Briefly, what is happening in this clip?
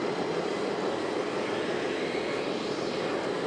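Radio-controlled model construction machines running: a steady mechanical whirring from their small motors.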